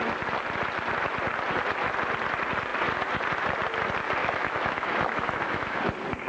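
Audience applauding: many hands clapping in a dense, steady stream that dips slightly near the end.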